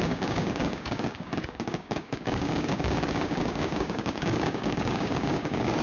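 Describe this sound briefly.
Fireworks display going off in a dense, loud, continuous barrage of bursts.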